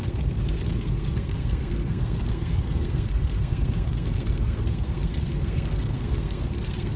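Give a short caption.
Steady low rumble of a car driving on a wet freeway, heard from inside the cabin.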